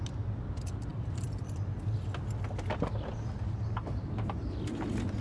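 Keys on a lanyard jangling in scattered small clinks, with the rustle of a gym bag being lifted about four and a half seconds in.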